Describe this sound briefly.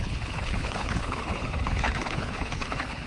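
Mountain bike rolling downhill over a wet cobblestone track: a steady low rumble from the tyres on the stones, with rapid irregular clicks and rattles from the bike.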